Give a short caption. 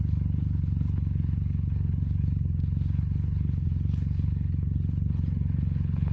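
Arctic Cat 1100 Turbo snowmobile, a turbocharged four-stroke triple with an MBRP aftermarket exhaust, running steadily at low revs.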